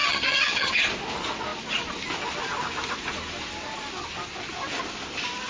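A flock of laying hens clucking, with one loud, wavering call in about the first second, then quieter scattered clucks.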